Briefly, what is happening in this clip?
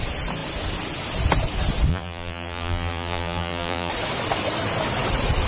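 Wind buffeting the microphone in an uneven low rumble, over a steady rushing hiss of the waterfall.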